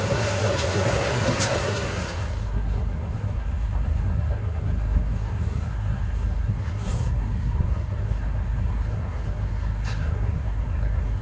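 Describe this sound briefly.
The yacht's engine running steadily under way.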